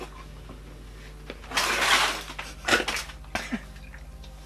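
A loud breathy burst about two seconds in, followed by a few short bursts of laughter.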